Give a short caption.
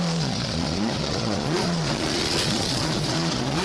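Historic pre-1961 Grand Prix car engines running and blipped, the cars passing one after another at low speed. The engines rev up and drop back again and again.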